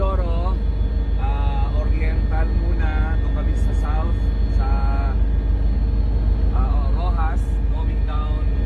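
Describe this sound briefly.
Helicopter engine and rotor noise heard from inside the cabin: a loud, steady low drone with several steady whining tones held over it.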